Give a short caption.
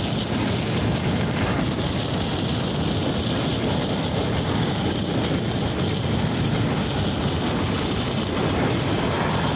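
Express passenger train running steadily at speed: a continuous loud rumble and rush of wheels on rail, with rain mixed in.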